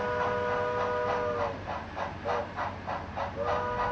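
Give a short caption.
HO scale model steam locomotive's sound system sounding its chime whistle, several notes at once, in three blasts.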